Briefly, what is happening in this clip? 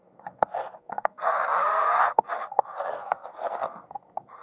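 Electric drive motors and gearbox of a 1/16-scale toy RC rock crawler whirring in bursts as the throttle is worked.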